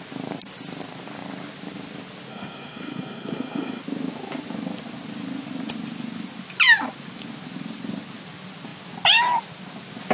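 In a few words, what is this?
cat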